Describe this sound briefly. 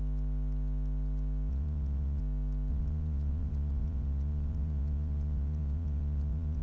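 Hotpoint Aquarius washing machine giving off one steady, unchanging low hum while its drum is at rest during the hand-wash soak.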